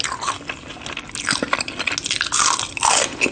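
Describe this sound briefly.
Close-miked biting and chewing of a flaky croissant breakfast sandwich.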